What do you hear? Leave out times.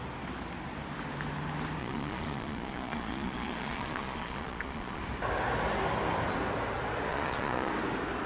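Road traffic: a motor vehicle's engine running, slowly growing louder.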